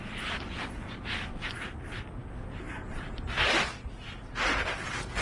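Footsteps of someone walking on a hard tile floor, about two steps a second, with one heavier step about three and a half seconds in, over a low steady rumble.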